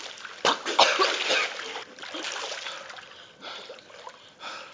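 Water splashing in a swimming pool and a person coughing and gasping for breath after nearly drowning. The loudest bursts come about a second in, then weaker coughs and splashes.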